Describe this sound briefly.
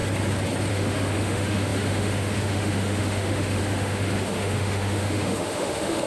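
John Deere 55H combine harvester running under load while it cuts wheat: a steady, loud machine drone with a strong low hum.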